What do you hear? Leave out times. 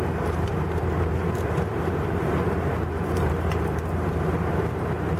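Steady cabin noise of an Airbus A320 in climb, heard from a seat beside its IAE V2500 turbofan at climb thrust: a constant low rumble with a faint steady hum above it.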